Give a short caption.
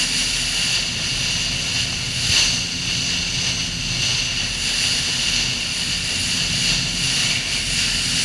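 A fishing boat's engine running steadily under way, with the bow wave rushing and spraying along the hull and wind buffeting the microphone.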